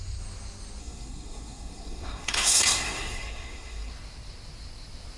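A sword sliding against its scabbard in one short swish about two and a half seconds in, followed by a faint metallic ring. Two light clicks come near the end.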